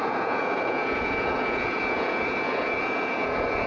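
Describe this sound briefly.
Piranha PVC-4004 12-volt handheld car vacuum switching on.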